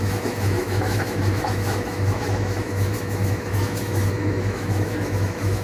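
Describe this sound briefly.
Fingers rubbing dry seasoning into raw fish fillets on a plastic cutting board: faint, soft rubbing and light scraping.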